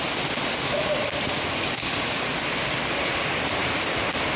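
Steady hissing noise like rain, with a few scattered light ticks.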